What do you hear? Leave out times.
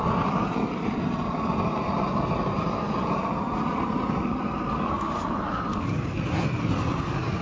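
Lincoln Electric Inferno long-handled propane roofing torch burning with a steady rushing roar of flame as it heat-shrinks polyethylene sheeting.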